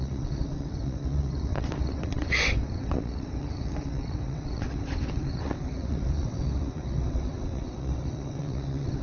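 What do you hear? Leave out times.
Insects chirping in a steady pulsing rhythm over a low, steady mechanical hum, with a few brief clicks.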